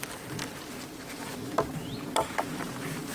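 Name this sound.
hatchet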